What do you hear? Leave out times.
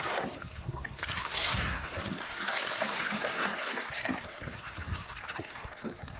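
Water rushing and splashing past a sailboat's stern under way, a steady hiss.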